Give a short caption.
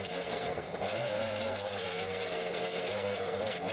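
Backpack brush cutter's small petrol engine running at high speed while cutting grass and brush, its buzzing pitch wavering as the load changes.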